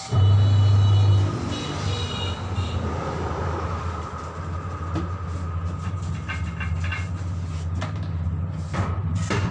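CXR-503+ tyre changer's electric turntable motor humming as it turns the tyre. It starts about half a second in, is loudest for the first second, then runs on steadily while the tyre is worked by hand. A few sharp metal clanks come near the end.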